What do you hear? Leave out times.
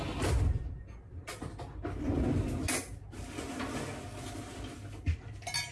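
Knocks, bumps and light clatter of things being handled in a boat's galley, with some rustling and a brief clink.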